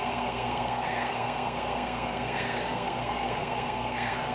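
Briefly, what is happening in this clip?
A steady mechanical hum with a few fixed tones, like a running fan or air conditioner, with scattered faint ticks now and then.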